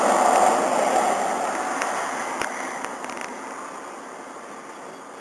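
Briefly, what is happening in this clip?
Muffled vehicle noise picked up through a flip phone's microphone from inside a car.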